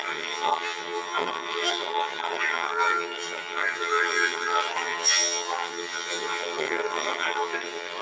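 Indistinct voices of spectators and players around the field, calls and chatter that come and go, with a short sharp click about five seconds in.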